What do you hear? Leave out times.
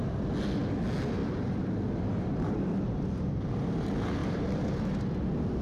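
Several enduro dirt-bike engines running and revving as riders work through a log obstacle section, a very loud, unbroken engine noise.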